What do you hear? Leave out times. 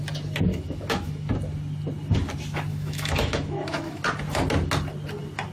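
Irregular light clicks and taps of plastic reagent tubing and fittings being handled, over a steady low hum.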